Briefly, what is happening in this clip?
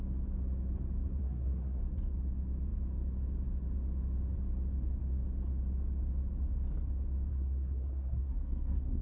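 Car driving at steady speed on a paved road: a continuous low rumble of engine and tyres, with a few faint ticks now and then.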